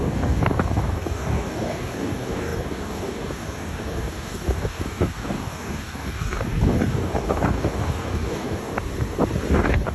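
Strong wind buffeting the microphone in irregular gusts, over the rush of choppy sea and a boat's churning wake.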